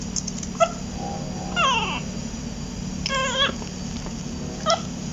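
Chihuahua puppy whining in four short, high-pitched cries; the second slides down in pitch.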